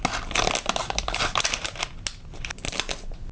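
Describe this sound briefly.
Plastic and foil snack pouches crinkling and rustling in irregular bursts as they are handled and opened.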